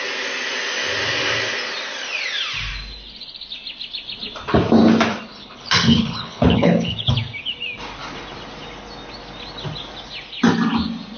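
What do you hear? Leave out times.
A small electric kitchen appliance's motor running with a steady whir.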